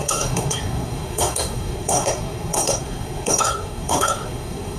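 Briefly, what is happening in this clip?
A metal spoon clinking against the sides of a glass measuring jug while stirring a thick, slightly lumpy mix of PVA glue and water.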